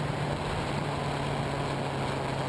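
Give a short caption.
Honda CBF600S inline-four motorcycle engine running at cruising speed, heard through the GoPro's sealed waterproof housing, which turns wind and road into a dense, strange rushing noise over the engine note.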